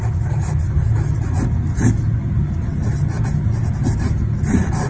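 Pencil writing on graph paper: short scratching strokes, over a steady low hum.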